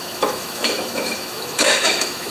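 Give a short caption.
Screwdriver and small metal parts of a Kohler mower engine's choke linkage being worked by hand: irregular light metal clicks and clinks with some handling rustle.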